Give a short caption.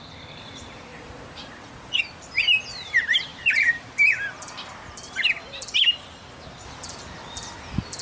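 Songbird singing.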